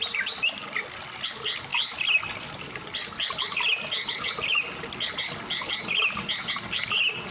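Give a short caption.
White-rumped shama (murai batu, Medan type) singing without pause: a fast, varied run of trills, chirps and sweeping whistled phrases, one after another.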